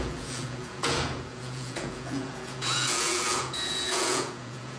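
A handheld power drill runs in two short bursts, about three seconds in and again a second later. Before them there is a knock about a second in, all over a steady low hum.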